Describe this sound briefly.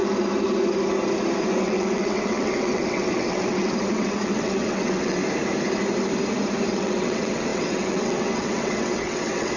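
G-scale model SD-45 diesel locomotives running on garden railway track: a steady mechanical hum and whine.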